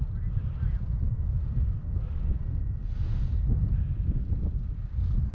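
Wind buffeting the microphone of a camera on a moving bicycle, a loud, steady low rumble.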